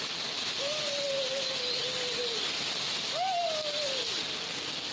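Steady rain falling on grass and the garden. Over it come two long drawn-out vocal calls, most likely a child's 'oooh' sounds, each lasting a second or two. The second call starts higher, falls away, and is the loudest.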